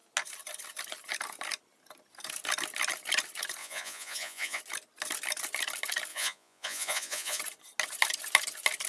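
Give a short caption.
Hand plane shaving a walnut board.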